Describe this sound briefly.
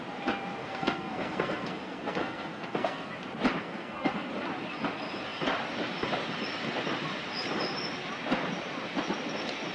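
A steam train hauled by an LMS Stanier Class 5 4-6-0 'Black Five' draws into the platform.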